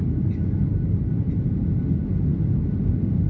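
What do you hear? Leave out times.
Boeing 737-800 cabin noise in flight after takeoff: a steady low rumble of the CFM56-7B engines and airflow, with a faint steady whine above it.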